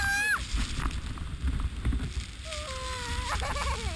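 Sledge sliding fast down a snowy luge run, a steady low rumble of the sled over the snow. A short high-pitched cry from a rider at the very start, and more wavering cries from the riders in the last second and a half.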